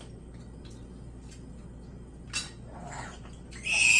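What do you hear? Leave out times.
A young child's voice.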